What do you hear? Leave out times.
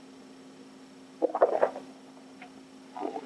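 A taster sipping red wine and working it around the mouth: short, scattered slurping and swishing sounds, over a steady faint electrical hum.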